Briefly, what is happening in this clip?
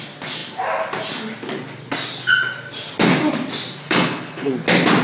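Boxing gloves landing in sparring: a long irregular run of sharp punch impacts on gloves, headgear and body, some in quick twos and threes.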